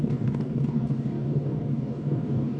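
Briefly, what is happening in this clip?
Kobelco SK75SR excavator's diesel engine running steadily, a low, even drone.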